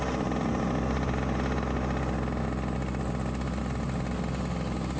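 Racing kart engine running steadily at low revs as the kart rolls slowly after the race, heard from the driver's seat.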